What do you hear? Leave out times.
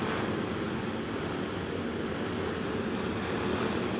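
A pack of IMCA Hobby Stock race car engines running at racing speed around a dirt oval, a steady loud drone of many engines at once.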